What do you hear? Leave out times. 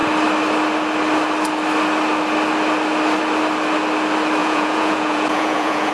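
Steady roar of a jet airliner's cabin in flight.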